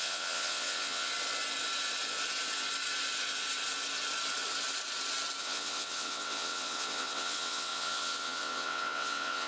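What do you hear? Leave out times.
Stainless colloid mill running under load, grinding nuts into butter: a steady motor sound with a high whine held throughout.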